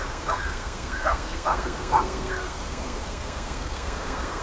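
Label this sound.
animal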